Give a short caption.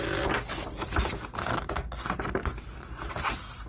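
Paper pages of a picture book being handled and turned by hand: irregular rustling and scraping of paper with small clicks and taps, the louder rustles coming as the page is lifted and turned over.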